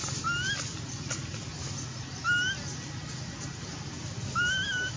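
Macaque coo calls: three short, high, slightly rising whistle-like calls about two seconds apart, over a steady low background rumble.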